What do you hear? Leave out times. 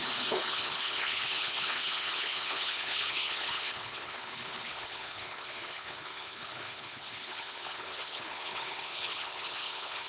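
Onions, green chillies and herbs frying in hot oil in a pan, a steady loud sizzle, with chopped tomatoes later frying in and being stirred with a spatula.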